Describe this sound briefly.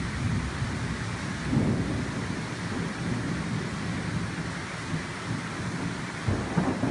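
Heavy rain of a tropical thunderstorm hissing steadily.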